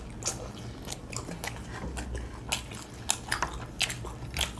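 Two people biting into and chewing crisp fried chicken chops, with irregular crunches.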